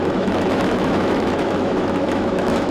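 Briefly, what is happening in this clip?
A high-rise building collapsing in a demolition implosion: a dense, steady rumble of falling concrete.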